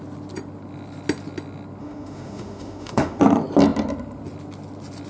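A knife knocking and clinking against a plate while a flaky pastry patty is handled on it: a few faint clicks, then a short cluster of louder clatters about three to three and a half seconds in.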